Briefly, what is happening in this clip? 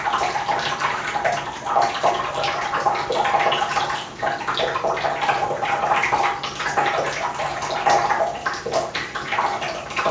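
Water running from the tap into a bathtub: a steady splashing rush.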